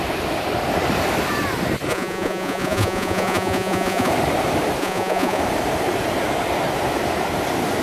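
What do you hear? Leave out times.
Small waves breaking on a sandy beach and washing up the shore, the surf swelling each time a wave breaks and easing between.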